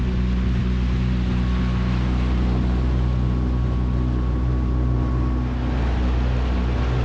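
Mercury EFI FourStroke outboard motor running steadily at speed, pushing the boat along, with the rushing wash of its wake.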